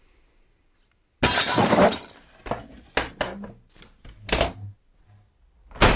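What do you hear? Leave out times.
Glass smashing.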